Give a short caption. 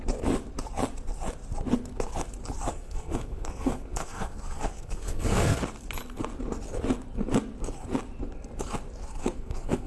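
Biting and chewing into a slab of frozen, coloured shaved ice: a dense, continuous run of crisp crunches and crackles.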